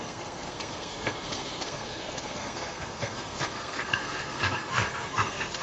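Dogs running with bicycles on a gravel track, approaching: faint at first and growing louder near the end, with short repeated barks from the dogs.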